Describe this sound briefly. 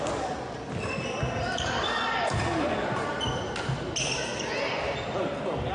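Badminton rallies in a large gym: sharp racket strikes on the shuttlecock come at irregular intervals, mixed with indistinct chatter from people courtside, echoing in the hall.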